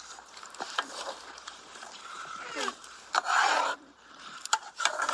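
Metal ladle scraping and stirring in a cooking pot: a few light clinks, then two longer scrapes near the middle and toward the end.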